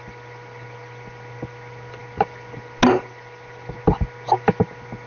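A steady electrical hum with a few scattered knocks and clicks, the loudest a sharp knock about two and a half seconds in.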